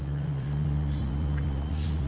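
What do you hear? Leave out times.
Outdoor ambience: a steady low hum under a constant high insect drone.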